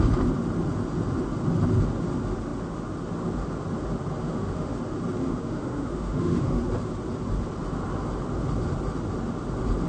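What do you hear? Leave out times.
Car being driven on a road: a steady low rumble of tyres and engine, with a few brief louder swells.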